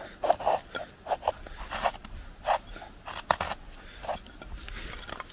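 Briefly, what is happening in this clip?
Knife blade shaving thin curls off a dry wooden stick to make a feather stick.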